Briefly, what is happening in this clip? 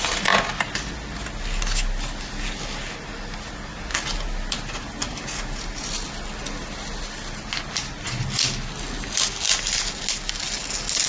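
Masking tape being peeled off the edges of watercolor paper, in irregular bursts of ripping and crinkling.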